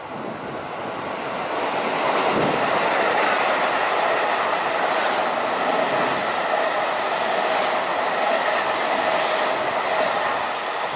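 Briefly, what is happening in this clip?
Electric commuter train passing close by on the near track.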